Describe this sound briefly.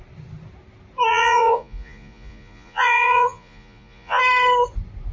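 Female domestic cat meowing over and over.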